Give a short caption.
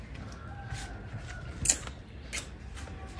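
Scattered small clicks, knocks and crunches of a baby macaque eating and handling food on a wooden table.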